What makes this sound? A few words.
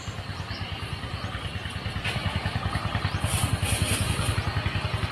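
engine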